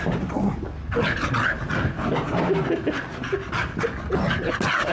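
Shetland sheepdog panting in quick, irregular breaths while playing.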